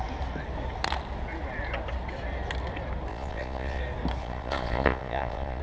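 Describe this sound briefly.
Spectators' voices chattering around a bike polo court over a steady low rumble.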